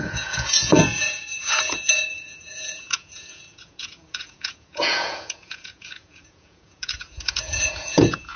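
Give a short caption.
Metal exhaust parts clinking and knocking as a muffler pipe and its clamp are handled and forced into place.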